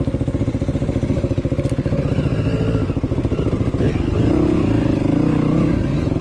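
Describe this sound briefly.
Yamaha WR250 dirt bike engine running while being ridden, its pitch shifting a little with the throttle, with a few sharp clicks and knocks from the trail.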